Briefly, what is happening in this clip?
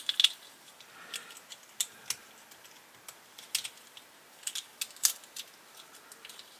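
Small metal and plastic parts of a diecast model car clicking and rattling as they are handled and fitted by hand.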